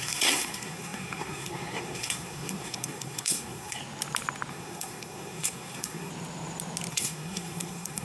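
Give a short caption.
Dry sticks and twigs being handled and laid onto a pile, with scattered crackles and snaps.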